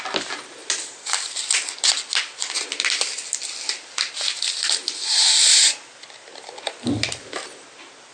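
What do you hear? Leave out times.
Paper instant-coffee stick packets being torn open, crinkled and shaken, with irregular rustles and clicks and two longer hissing tears or pours, as the coffee is emptied into a ceramic mug.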